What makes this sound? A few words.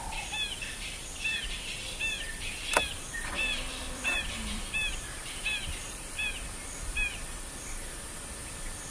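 bird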